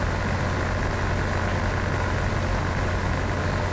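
Steady low hum and even hiss with no distinct event: room tone from the recording setup.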